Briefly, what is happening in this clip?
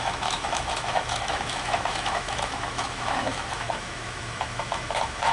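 Irregular sharp clicks and light scraping of laptop memory sticks and their spring clips being worked in the RAM slots.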